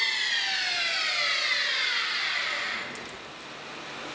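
Hurco CNC vertical milling machine's spindle whine falling steadily in pitch as the spindle spins down, fading over about three seconds.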